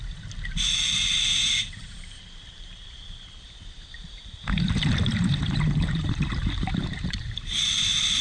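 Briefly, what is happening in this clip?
Scuba breathing heard underwater: a short hissing inhale through the regulator.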